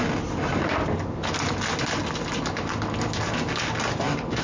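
Hands handling peeled garlic cloves at the pressure cooker and on the countertop: a run of light, irregular clicks and taps.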